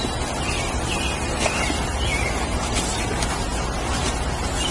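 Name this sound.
bird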